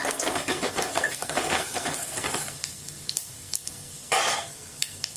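Mustard seeds and chana dal frying in hot oil in a steel pan for tempering, the seeds spluttering. The crackling is dense for about three seconds, then thins to scattered pops, with one short louder burst about four seconds in.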